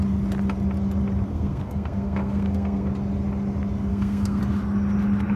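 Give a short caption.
A vehicle travelling along a highway, heard from on board: a steady low drone with road and wind noise.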